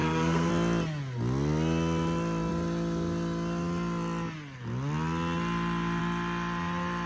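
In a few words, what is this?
brush cutter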